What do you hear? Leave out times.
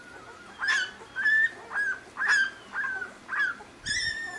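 Young German Shepherd puppies squeaking and whimpering as they nurse.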